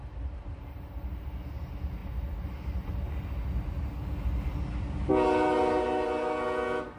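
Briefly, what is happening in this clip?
CSX freight train's diesel locomotive approaching, its low rumble growing steadily louder.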